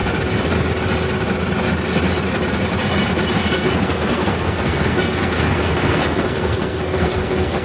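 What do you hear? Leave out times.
Skid-steer loader's engine running under load while its cold planer attachment grinds asphalt along a gutter edge.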